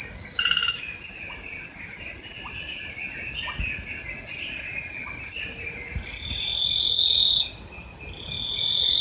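Night chorus of insects and frogs: a dense, steady, high-pitched insect trill with repeated pulsing calls beneath it. It cuts off abruptly near the end.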